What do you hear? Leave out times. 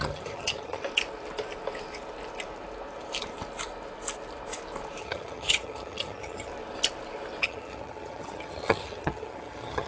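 Close-up eating sounds of boiled pork being chewed: many wet clicks and smacks over a steady background hum.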